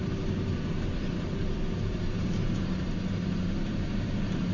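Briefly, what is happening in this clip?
John Deere tractor's diesel engine running steadily under way, its pitch and loudness holding even, heard from inside the cab.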